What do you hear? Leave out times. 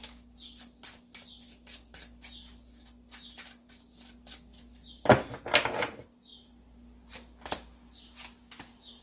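A tarot deck being shuffled by hand: an uneven run of light card clicks and slaps.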